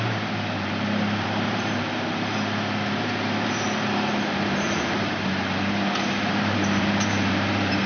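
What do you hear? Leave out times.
Tata SE1613 truck's diesel engine idling steadily.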